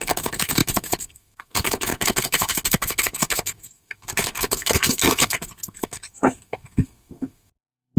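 A deck of tarot cards shuffled by hand in three runs of rapid papery flicking, then a few single knocks near the end as the deck is squared on the table.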